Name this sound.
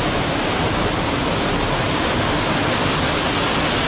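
rushing water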